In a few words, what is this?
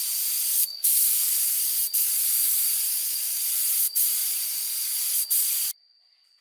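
spray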